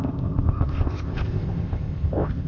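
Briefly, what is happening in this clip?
Motor vehicle engine running under way.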